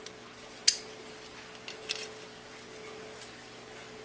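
Parts of a plastic airsoft pistol slide clicking as they are handled and fitted: one sharp click about a second in and a softer one about two seconds in, with a few faint ticks. A steady hum runs underneath.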